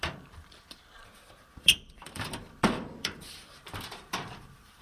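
Steel hood of a 1941 Dodge WC pickup being unlatched and swung open: a series of sharp metal clunks and clicks, the loudest about two and three seconds in.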